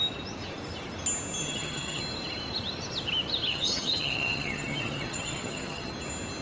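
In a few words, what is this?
birds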